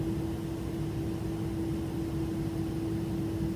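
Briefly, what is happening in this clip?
Cabin noise inside a Boeing 747 as it taxis: a steady low rumble from the engines and air system, with a constant hum over it.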